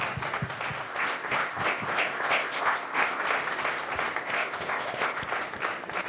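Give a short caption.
A crowd applauding.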